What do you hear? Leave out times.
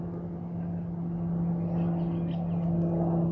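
Distant aircraft flying over.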